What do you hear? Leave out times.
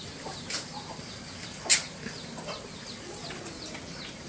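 Chickens heard faintly.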